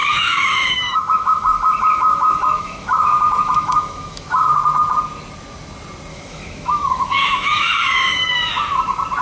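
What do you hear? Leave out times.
Zebra dove (perkutut) cooing.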